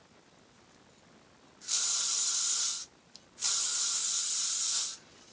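Aerosol hairspray can spraying in two bursts, the first about a second long and the second about a second and a half, a steady hiss each time.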